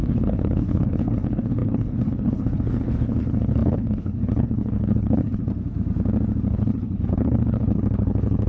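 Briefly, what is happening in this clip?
Triumph Scrambler 1200 XC's 1200 cc parallel-twin engine running under way in city traffic, its note rising and dropping back several times as the bike accelerates and eases off.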